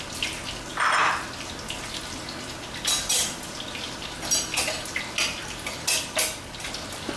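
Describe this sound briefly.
Dishes clattering as they are carried to and set down in a kitchen sink.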